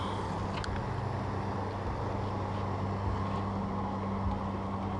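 A boat motor running with a steady low hum, and one sharp click about a second in.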